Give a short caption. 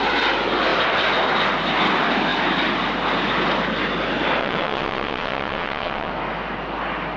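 Airbus A400M Atlas turboprop transport flying past low, its four turboprop engines and propellers heard as a broad engine sound.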